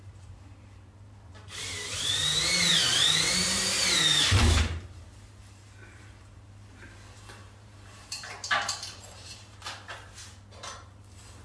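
Cordless drill run for about three seconds against the ceiling, its motor whine dipping and rising in pitch under load and ending in a thump. A few light knocks and clicks follow.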